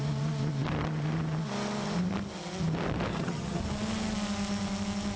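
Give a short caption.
Quadcopter drone's motors and propellers buzzing steadily.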